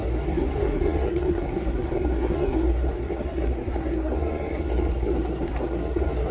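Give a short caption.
Ural M67 motorcycle's flat-twin engine running under way on a dirt track, heard from the handlebar-mounted camera with a heavy low rumble.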